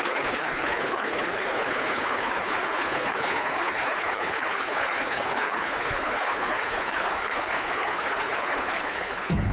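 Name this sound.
applause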